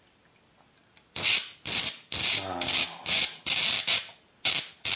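High-voltage arcs jumping from a TV flyback transformer driven by a TIP3055 transistor oscillator: about eight short, sharp, hissing bursts of arcing, the first about one and a half seconds in. Each burst is a fraction of a second long, with brief gaps between them.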